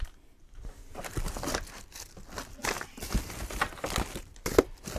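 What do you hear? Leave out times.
Packaging crinkling and rustling as items are rummaged out of a box of wallets and belts, with a couple of dull knocks.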